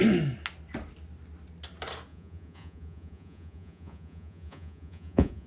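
A person clears their throat once at the start, with a voiced, falling rasp. Near the end there is a single sharp knock, over a low steady hum.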